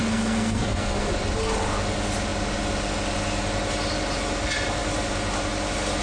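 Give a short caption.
Hydraulic waste press running while it compacts a load of mixed industrial waste.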